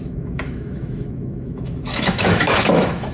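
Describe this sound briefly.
Coins being fed into the coin slot of a 1940 Keeney Air Raider coin-op arcade machine: a series of light, irregular clicks.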